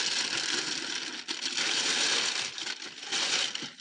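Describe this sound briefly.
Plastic packaging bag rustling and crinkling as it is handled and pulled open, coming in irregular swells.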